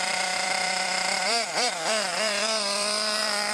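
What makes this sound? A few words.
RC car engine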